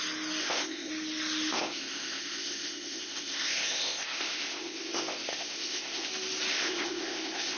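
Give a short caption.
A machine running with a steady hum under a loud hiss.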